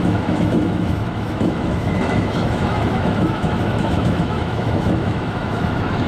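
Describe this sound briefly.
Electric commuter train running on the rails, heard from beside the driver's cab: a steady rumble of wheels and running gear with a low hum and occasional clicks over the track.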